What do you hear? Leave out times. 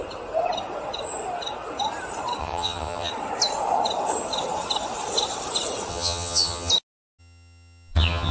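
Birds chirping.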